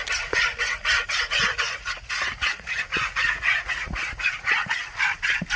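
Cow being milked by hand into a plastic bucket: jets of milk squirting into the bucket in a fast, even rhythm, about three squirts a second.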